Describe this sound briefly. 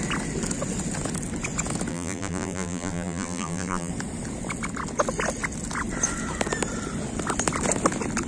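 Mandarin ducks pecking seeds off stone, their bills making many small ticks.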